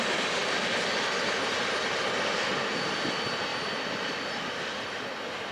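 Freight cars rolling on the rails, a steady rumble from the covered grain hoppers at the tail of the train, fading evenly as the last car pulls away.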